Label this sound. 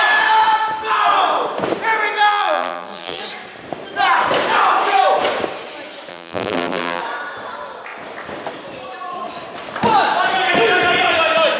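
wrestling slam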